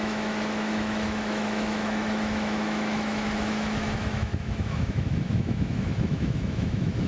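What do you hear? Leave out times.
Tow boat's motor running steadily at speed, a constant hum.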